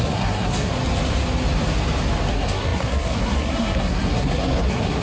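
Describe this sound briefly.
Solaris Urbino III city bus running, heard from inside the passenger cabin: a steady low engine drone whose pitch rises and falls in places.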